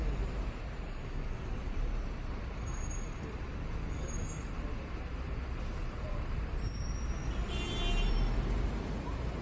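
Open-top double-decker tour bus driving along a city street, heard from the upper deck: a steady low engine rumble with traffic noise, and a brief high squeal about seven and a half seconds in.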